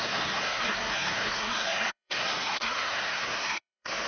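Handheld leaf blower running with a steady rushing noise. The sound cuts out abruptly to dead silence twice, a little past two seconds in and again just before the end.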